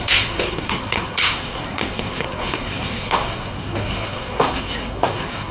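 Seed packets and a plastic seed pouch handled by hand: a run of sharp crinkles and clicks, densest in the first second and a half, then sparser and softer.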